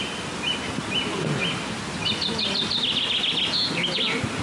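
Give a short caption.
Birdsong outdoors.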